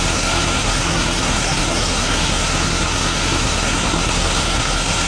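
Toyota 3S-GTE turbocharged four-cylinder engine idling steadily, with a steady high whine over the idle.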